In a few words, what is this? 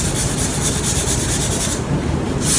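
marker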